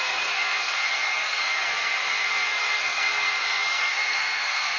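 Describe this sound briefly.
Corded angle grinder with a sanding disc running at full speed against a wooden axe handle, power sanding the wood.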